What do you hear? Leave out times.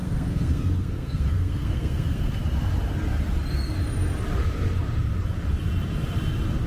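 Busy city street traffic: a steady low rumble of motorbikes and cars passing close by.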